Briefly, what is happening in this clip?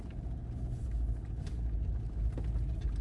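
Off-road vehicle crawling over a rocky dirt trail: a steady low engine rumble with frequent clicks and rattles.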